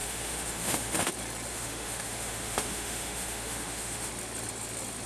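Box-fan electric motor on its lowest speed spinning a sharpened sheet-metal blade under an aluminum mower deck: a steady hum with a rushing whoosh from the blade. A few sharp ticks, about half a second in and again about two and a half seconds in, as the blade shreds pieces of toilet paper.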